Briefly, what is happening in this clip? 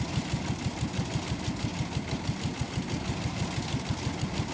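Kubota DC-105X combine harvester running steadily while it cuts rice.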